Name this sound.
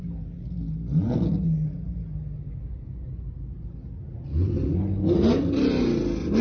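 car engine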